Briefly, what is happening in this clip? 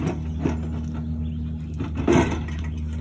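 A steady, low mechanical hum runs throughout.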